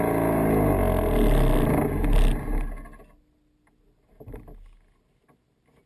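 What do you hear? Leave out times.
1979 Kawasaki Invader 440 snowmobile's two-stroke engine running.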